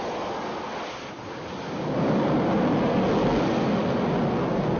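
Jet noise from an AV-8B Harrier's turbofan engine: a steady rush with no clear tone that grows louder about two seconds in.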